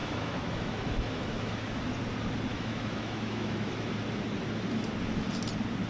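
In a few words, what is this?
jet engine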